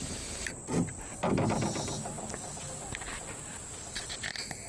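Insects singing in a steady high tone, with a few sharp clicks and a brief low murmur of a voice about a second in.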